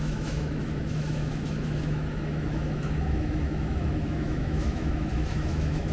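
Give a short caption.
Steady low machine hum with one even droning tone, and a few faint light taps.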